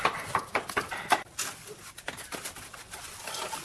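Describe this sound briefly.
Irregular scrapes and taps of a mason's trowel working mortar against a granite step.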